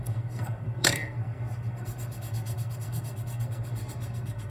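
Cotton bud rubbed quickly back and forth on paper, shading in a drawn shadow, in fast, even strokes that start about two seconds in. A single tap about a second in, over a steady low hum.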